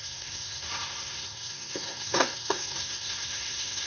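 Hot oil sizzling steadily in a steel pan as a tempering of mustard seeds, cumin, green chillies and curry leaves fries. A steel ladle clicks against the pan three times about two seconds in as it is stirred.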